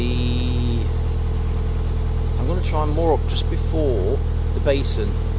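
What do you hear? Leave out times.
A narrowboat's engine running steadily while cruising, a low, even drone. A few short voice sounds break in over it.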